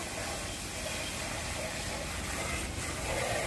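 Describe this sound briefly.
Garden hose jet, partly pinched with a thumb, spraying water into a vehicle's wheel arch and behind the inner guard panel, splashing against the panel and mud to flush out built-up soil.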